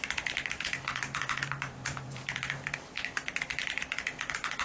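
Typing on a computer keyboard: a rapid run of key clicks, with a short pause about three seconds in.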